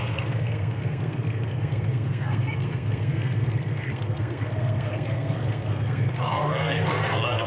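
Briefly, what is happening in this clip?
Engines of several front-wheel-drive stock cars running and revving on a dirt track, rising and falling in pitch over a steady low drone.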